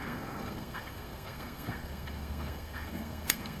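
A clock ticking faintly, with one sharp click about three and a half seconds in as the metal tweezers slip off a tiny plastic model part and send it flying.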